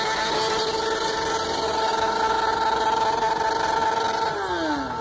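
A sport motorcycle's engine is held at high revs during a smoky burnout. About four and a half seconds in, the revs fall away sharply for about a second, then climb again near the end.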